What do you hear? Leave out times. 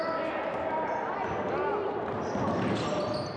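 Many overlapping voices chattering in an echoing school gym, with basketballs being bounced on the hardwood floor now and then.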